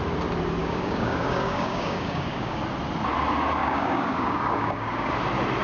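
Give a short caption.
Steady city street traffic.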